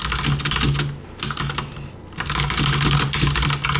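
Typing on a computer keyboard: two quick runs of keystrokes with a pause of about a second between them.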